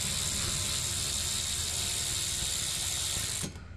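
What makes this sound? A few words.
power ratchet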